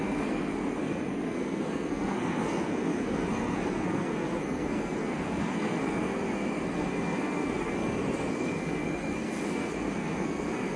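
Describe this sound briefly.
Moscow Metro train rumbling through the station.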